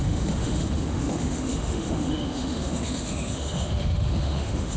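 Small songbirds singing and calling in the surrounding bushes: rapid, high-pitched repeated chirps in short groups, with a lower trill near the middle, over a steady low rumble.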